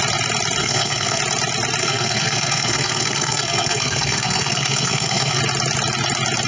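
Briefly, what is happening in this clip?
Model Stirling engine running fast.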